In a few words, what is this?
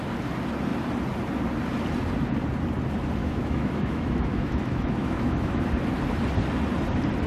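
ocean waves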